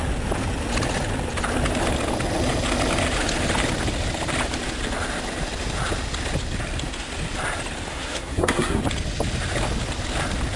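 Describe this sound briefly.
Mountain bike rolling fast down a dry dirt trail: tyres crunching over dirt, with the bike and camera mount clattering and rattling over the bumps, an uneven run of clicks and knocks over a steady rumble.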